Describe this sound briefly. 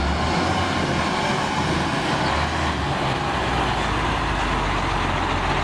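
The Cummins M11 10.8-litre inline-six diesel of a 1999 Sterling A9500 concrete mixer truck runs steadily with a deep rumble.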